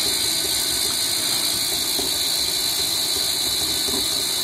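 Steady background hiss with a constant high-pitched whine, unchanging throughout: room tone and recording noise.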